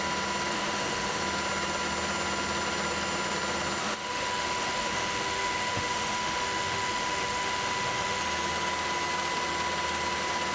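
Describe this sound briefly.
Steady drone of an aircraft's turbine engine with a constant high whine over a low hum, as heard aboard the filming aircraft.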